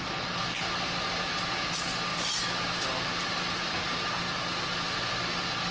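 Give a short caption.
Steady mechanical hum and hiss of ventilation blowers in a large fabric-domed hall.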